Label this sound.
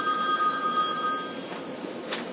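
telephone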